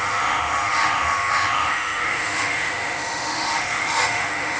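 Kenchii Flash 5 cordless adjustable-blade dog clipper running with a steady, even-pitched buzz while skimming a Goldendoodle's thick coat.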